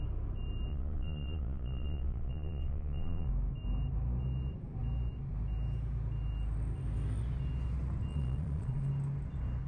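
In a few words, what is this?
reversing alarm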